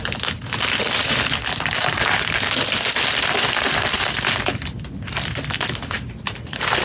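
Small plastic bags of diamond painting drills crinkling as they are picked up and shuffled by hand, easing off for a moment about half a second in and again for a couple of seconds near the end.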